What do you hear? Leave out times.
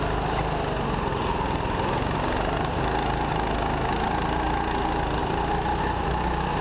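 Go-kart engine running hard on board the kart, its pitch rising and falling as the throttle opens and closes through the corners. A few brief high-pitched squeals cut in now and then.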